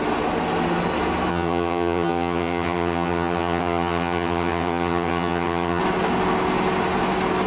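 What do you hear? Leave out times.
Bernardo Profi 550 WQV mini metal lathe running with no cut: its 750 W variable-speed motor and spindle whine.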